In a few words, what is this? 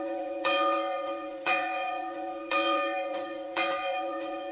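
church bell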